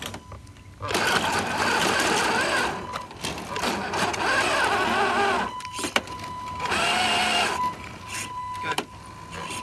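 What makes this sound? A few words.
RC truck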